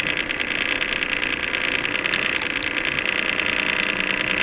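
Small motorised display turntable turning, a steady, fast, fine rattling whir. It is noisy, with a funny sound to it.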